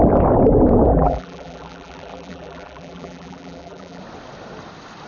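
Underwater churning and bubbling of river water as a mass of air bubbles rushes past the submerged camera, loud and deep for nearly two seconds. It then cuts off suddenly to a much quieter, steady rush of water.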